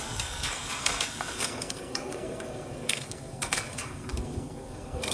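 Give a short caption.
Surface ski lift (drag lift) running empty: irregular clicking and ticking of the haul cable and hangers passing over the pulleys.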